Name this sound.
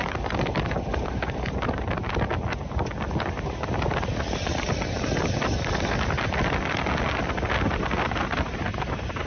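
wind noise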